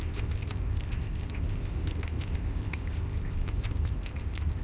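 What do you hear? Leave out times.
Orange-and-white cat licking a lickable paste treat from a squeeze tube held at its mouth: a run of quick, wet tongue clicks and smacks.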